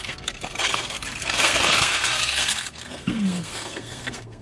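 A dense crackling, crinkling noise made of many fine clicks, swelling to its loudest about two seconds in and dying away soon after, followed by a short hummed 'mm'.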